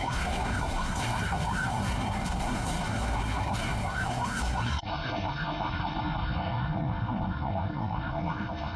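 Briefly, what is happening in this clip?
Patrol-boat siren in a rapid yelp.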